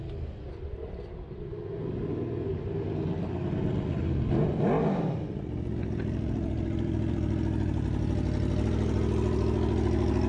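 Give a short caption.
Aprilia V4 1100 Factory motorcycle's V4 engine running loud through a cheap clamp-on exhaust tip in place of the stock rear exhaust section.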